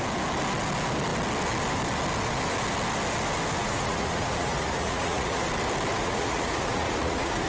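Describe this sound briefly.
Atlas V 401 rocket's RD-180 engine igniting and lifting off, heard from a camera on the launch pad.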